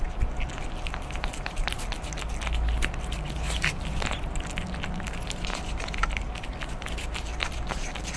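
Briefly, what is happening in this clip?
Close-miked kitten eating tuna from a small glass dish: chewing and licking, heard as a steady run of many small, soft clicks and crunches.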